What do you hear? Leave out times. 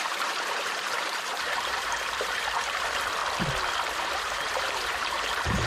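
Steady rushing noise of flowing water.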